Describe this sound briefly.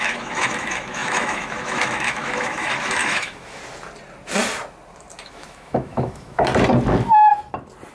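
Hand tools working wood at a workbench.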